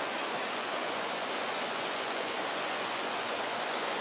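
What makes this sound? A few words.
waterfall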